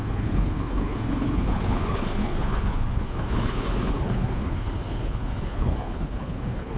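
Road traffic passing on the avenue, one vehicle swelling and fading about halfway through, with low wind rumble on the microphone.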